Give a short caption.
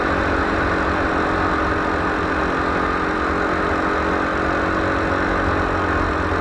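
Go-kart engine running continuously, heard from on board, its pitch rising and falling gently as the kart speeds up and slows for corners, over a steady low rumble.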